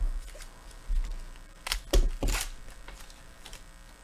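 Baseball trading cards handled by gloved hands: soft rustling and low thumps, with a few sharp clicks of card stock, three close together about two seconds in.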